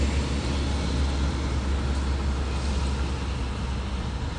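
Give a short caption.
Rain and wind noise from the typhoon.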